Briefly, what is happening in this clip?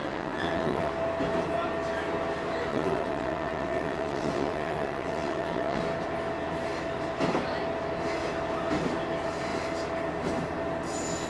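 Diesel railcar running along jointed track, heard from beside the driving cab.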